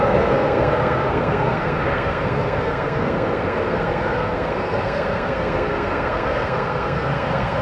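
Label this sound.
jet engine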